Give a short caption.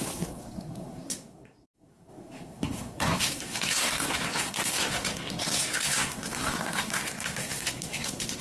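A sheet of parchment baking paper crinkling and rustling as it is handled and folded, with many sharp crackles.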